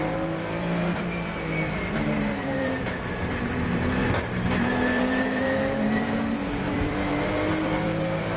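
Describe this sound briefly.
Porsche 997 GT3 Cup's flat-six engine at racing speed, heard onboard. The revs rise and fall with gear changes and lifts of the throttle: two dips early on, a long climb.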